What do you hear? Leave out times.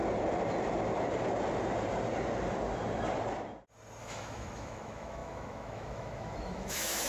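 New York City subway trains running through an underground station: a steady, loud rumble of wheels on rail with some clatter and squeal.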